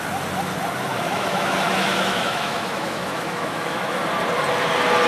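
Busy street traffic noise: a steady wash of passing vehicles, with a quick run of short chirps about half a second in and a held horn-like tone near the end.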